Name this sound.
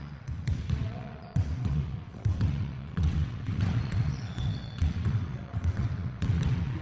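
basketball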